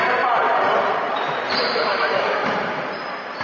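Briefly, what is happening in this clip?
Basketball dribbled and bouncing on a hardwood gym floor, with players' shouts and brief high squeaks, echoing in a large hall.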